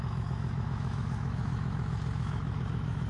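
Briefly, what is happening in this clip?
Class 37 diesel locomotive passing with a train of coaches.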